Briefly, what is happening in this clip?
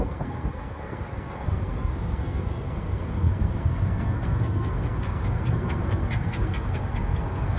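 Dogs panting inside a moving car over a steady low rumble of road and wind noise.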